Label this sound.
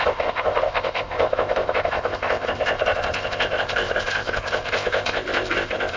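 model train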